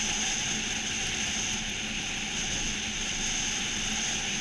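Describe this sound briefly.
Monotype XV iceboat sailing at speed: a steady hiss and rumble of its runners on the ice, mixed with wind on the microphone, with a steady high whine running through the noise.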